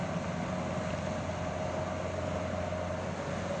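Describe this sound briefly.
Kubota rice combine harvester running steadily as it cuts and threshes rice: an even engine hum with a steady higher tone riding over it.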